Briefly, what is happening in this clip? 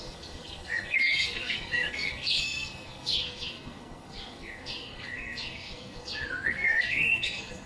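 House sparrows chirping.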